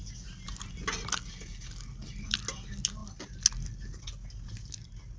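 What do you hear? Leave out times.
A person eating by hand from a steel plate: chewing, with scattered small clicks and rustles of roti being torn and fingers working the food on the plate, over a steady low hum.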